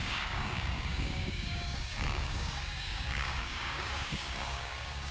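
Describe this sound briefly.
Align T-Rex 500X electric RC helicopter in flight, its rotor and motor whine swelling and fading as it turns, over a heavy low rumble of wind on the microphone.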